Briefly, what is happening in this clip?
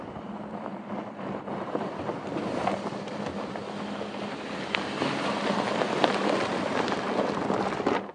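Porsche Cayenne SUV crawling over a rocky gravel trail: tyres crunching and crackling on loose stones, with a low steady engine hum, growing louder as it comes close.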